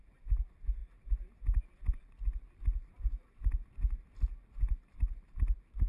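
A runner's steady footfalls on grass and gravel, heard as dull, evenly paced thumps about two and a half times a second, carried through a body-worn action camera.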